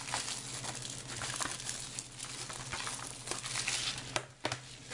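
Plastic shrink wrap being torn off a Blu-ray case and crumpled in the hands: continuous crinkling and crackling, with a few sharper snaps.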